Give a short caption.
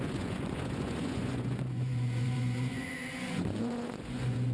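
Multirotor drone's electric motors and propellers whining, heard from the camera on board; the pitches shift up and down together as it manoeuvres.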